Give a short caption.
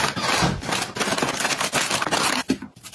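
Busy rustling and rubbing with many small clicks, as of objects being handled and moved about.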